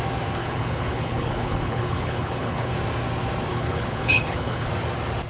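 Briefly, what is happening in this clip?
Steady mechanical hum, with a few light clicks and knocks as a power cord is plugged into the fridge's DC socket.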